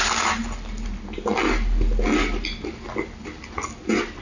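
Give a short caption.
A bite into a cheese bagel with citrus jam.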